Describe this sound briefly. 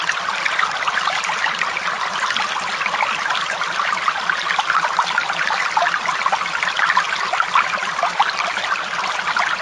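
Steady trickling running water, even and unbroken, full of small splashy crackles.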